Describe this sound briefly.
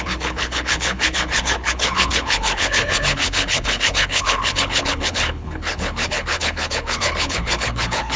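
Coarse emery paper scratching in quick back-and-forth hand strokes over a white needlefish-lure blank, shaping it. A dense, continuous rasp with a few short pauses.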